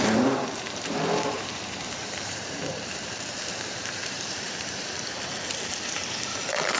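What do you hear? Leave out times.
Pork belly sizzling on a stone grill pan over a portable gas burner, a steady frying hiss.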